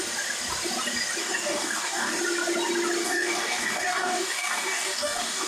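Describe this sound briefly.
Soap extruder running: its electric motor and screw barrel whirring steadily.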